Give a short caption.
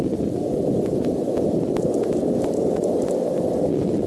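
Steady, dull hiss of background noise, with no calls or distinct events.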